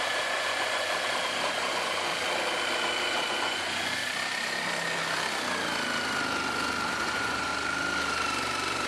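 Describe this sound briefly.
Reciprocating saw cutting into a wood-sided house wall. The motor whine rises and falls as the blade loads up and frees, over a steady rasp of the blade.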